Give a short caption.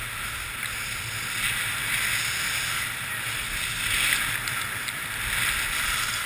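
Skis sliding and carving over packed, groomed snow.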